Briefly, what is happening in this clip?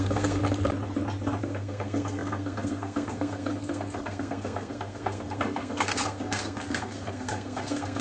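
Motor-driven meat grinder running with a loud steady hum while its auger crushes whole eggs and forces the wet mash through the plate.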